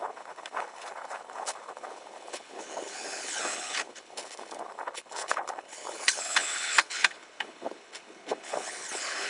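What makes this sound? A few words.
screw gun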